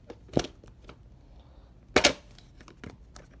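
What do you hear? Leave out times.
Hard plastic clamshell VHS cases and a VHS cassette being handled: scattered plastic clicks, knocks and crinkly rustles at irregular intervals.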